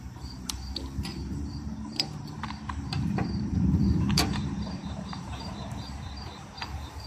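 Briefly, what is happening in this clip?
Crickets chirping in a steady, even pulse.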